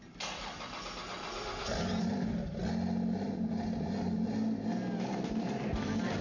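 Freshly rebuilt Toyota 2JZ-GTE twin-turbo inline-six firing on its first start, about half a second in. About two seconds in it settles into a loud, steady running note.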